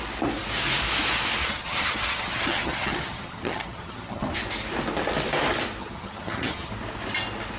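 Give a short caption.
Hard plastic containers and kitchenware being handled, making irregular knocks and clatters.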